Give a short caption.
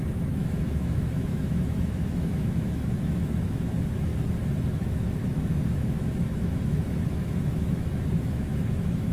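Air conditioner running: a steady, unbroken low rumble.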